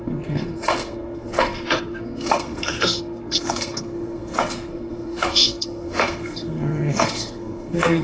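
Chef's knife chopping a celery rib on a wooden cutting board: a sharp knock of the blade against the board roughly once a second.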